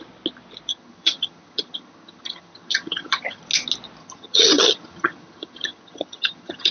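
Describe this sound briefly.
A person eating a spicy seafood boil close to the microphone: wet chewing with many quick mouth clicks and lip smacks.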